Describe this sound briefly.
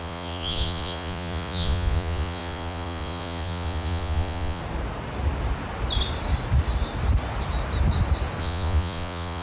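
Outdoor birdsong: several small birds chirping, one repeating a quick run of evenly spaced notes, over a steady low rumble.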